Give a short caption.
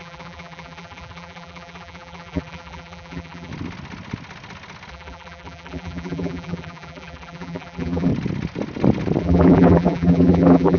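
Ford 4000 tractor engine running on a cold start in about −10 °C frost. It swells and eases in loudness.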